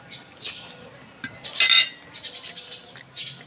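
Small clinks and taps of a fork against a plate during eating, with one short, louder noisy sound about one and a half seconds in.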